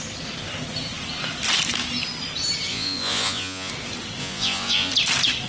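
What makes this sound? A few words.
rustling twigs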